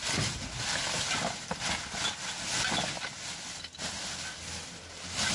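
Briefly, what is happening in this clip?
Black plastic bin bags rustling and crinkling, and cables and other junk shifting, as a hand rummages through a rubbish container. Irregular, with occasional sharper knocks and clinks.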